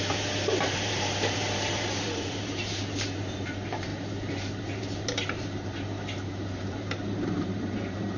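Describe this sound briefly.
A pot of simmering soup on a gas hob being stirred with a spoon.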